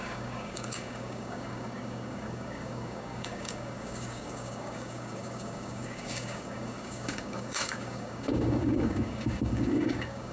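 Kitchen handling sounds at the stove: a plastic spice bottle shaken over a skillet, a few sharp clicks, the strongest about seven and a half seconds in, then a run of bumps and knocks for a couple of seconds. A steady low hum runs underneath.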